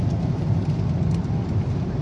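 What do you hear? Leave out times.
Steady low rumble of aircraft cabin noise inside a Boeing 777-300ER, with a few faint clicks over it.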